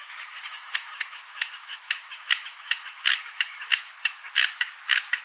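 A wetland bird giving a rapid series of short, clipped clicking calls, about two or three a second, growing louder through the second half.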